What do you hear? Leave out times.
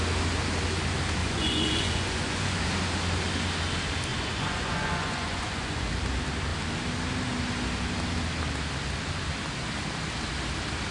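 Steady rain falling on wet ground and puddles, an even hiss.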